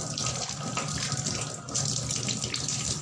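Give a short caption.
Tap water running into a stainless-steel sink as hands are rinsed under the stream.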